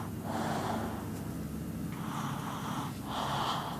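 Soft breathing close to the microphone: three breaths, each lasting most of a second, about a second apart.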